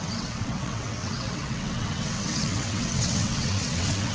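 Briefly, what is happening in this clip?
Steady background rumble of road traffic, with a high hiss running over it.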